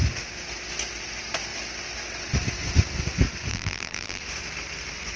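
Hands and a small tool working on the metal parts of a Riso duplicator's pressure unit while a retaining clip is prised off: two sharp small clicks, then a few low knocks a second or so later, over a steady hiss.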